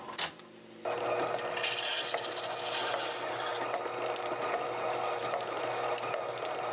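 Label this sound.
lathe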